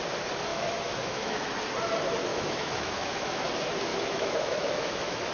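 Steady rushing water noise, with faint muffled voices drifting through it.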